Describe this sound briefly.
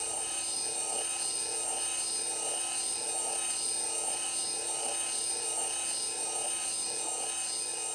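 Teching five-cylinder radial engine model running, its motor-driven mechanism and propeller making a steady high whine with a regular pulsing clatter.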